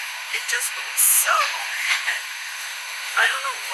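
A woman speaking in short bursts, with a faint steady background, and a short loud hiss about a second in.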